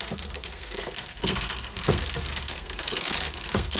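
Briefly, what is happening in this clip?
Peeled wicker rods clicking and creaking as they are woven in and out between the ribs of a round basket tray by hand.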